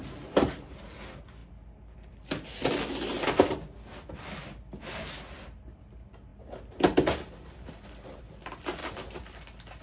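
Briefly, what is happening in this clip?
Cardboard shipping box being cut open with a box cutter and handled: an irregular run of scratchy scraping as the blade slits the packing tape, with a few sharp knocks as the box is turned.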